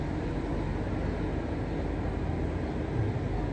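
Tram running, a steady low rumble with no sharp events.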